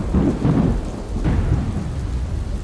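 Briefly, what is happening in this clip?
Thunderstorm.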